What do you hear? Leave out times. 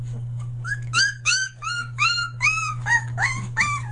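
A litter of three-week-old Australian Shepherd puppies whining and crying: high, wavering cries from several pups at once, coming in bouts with quieter gaps between.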